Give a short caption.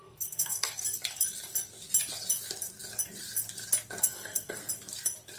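Silicone spatula stirring thick semolina cake batter in a steel bowl.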